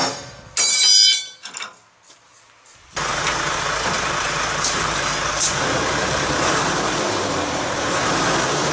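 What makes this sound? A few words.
hammer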